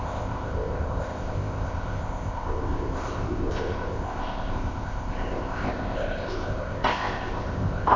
scaffolders and renovation works in my backyard. this neighbourhood Kiez is developing, so these sounds can be heard all over.
(Sony PCM D50, internal mics)